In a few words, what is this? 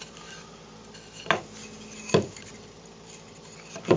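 band saw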